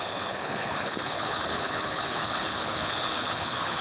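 Quadcopter's electric motors and propellers spinning while it sits on the ground: a steady whirring rush of air with a thin high whine.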